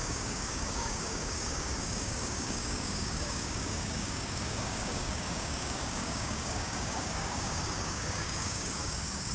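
Steady, even rushing outdoor noise with no distinct events.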